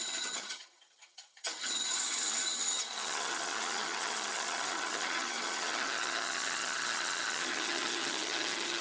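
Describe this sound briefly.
Small donkey starter engine on the 48-cylinder Kawasaki motorbike starting: a short burst.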